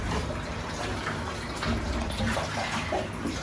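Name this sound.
running water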